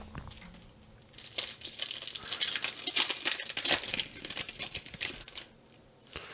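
Foil wrapper of an NBA Hoops trading-card pack being torn open, a faint crackling, crinkling rustle that starts about a second in and lasts about four seconds.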